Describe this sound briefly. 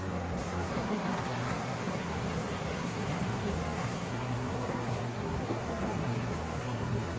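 Steady wind rumbling on the microphone over the wash of choppy water.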